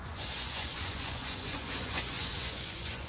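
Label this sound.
scuff pad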